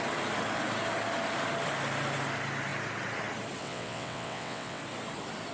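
A car running, with a steady engine note under road and tyre noise, louder at first and easing off about three seconds in.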